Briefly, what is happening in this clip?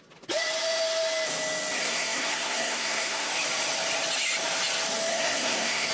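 Band saw cutting a thick oak slab: a loud, even rush of cutting with a steady whine from the machine.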